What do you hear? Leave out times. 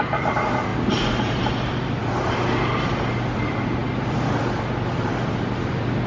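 A steady low hum, with a few short irregular noises as a plate-loaded hip thrust machine is worked through its reps.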